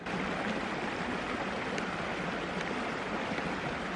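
Shallow stream running over rock, a steady rushing wash of water, with a brief click or two right at the start.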